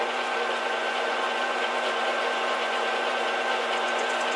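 Metal lathe running at a steady speed with its chuck spinning, its motor and drive giving a steady whine made of several unchanging tones.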